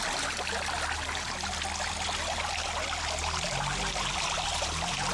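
Steady splashing and rushing of running water, with a low hum underneath.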